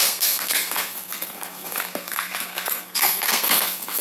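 Small cardboard box being opened and a clear plastic blister tray slid out of it by hand: a quick, irregular run of crisp clicks and rustles of cardboard and plastic.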